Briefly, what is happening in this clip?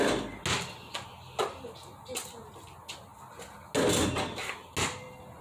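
A basketball thrown at a portable backyard hoop.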